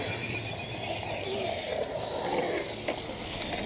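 BMX bike tyres rolling steadily over a smooth concrete skatepark bowl, with no sharp landings or impacts.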